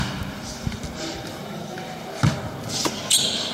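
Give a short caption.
Basketball dribbled on a hardwood court: a few faint, widely spaced bounces.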